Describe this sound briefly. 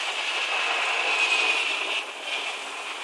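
Road traffic at a city intersection: a steady rush of cars going by, swelling several times as vehicles pass close.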